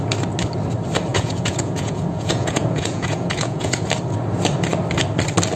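A deck of tarot cards being shuffled by hand: a faint, irregular run of short clicks as the cards slip and tap against each other.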